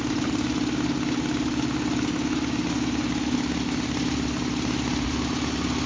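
Engine of a small river boat running steadily under way, a constant drone heard from on board.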